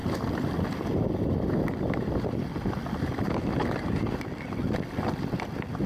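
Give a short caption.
Wind buffeting the microphone of a chest-mounted camera on a mountain bike going down a rough dirt trail, with the clatter and rattle of the bike and its tyres over stones and roots.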